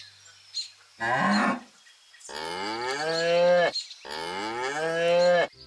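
Cow mooing: one short moo about a second in, then two long moos that drop in pitch at the end.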